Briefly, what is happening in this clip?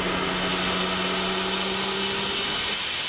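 Turbocharged car engine shifting up through the gears under load, its pitch falling at each shift with a fast fluttering chatter from the turbo as the throttle lifts.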